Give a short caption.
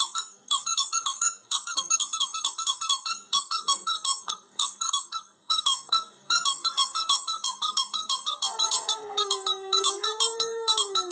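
A squeaky toy squeaking over and over in quick, sharp squeaks.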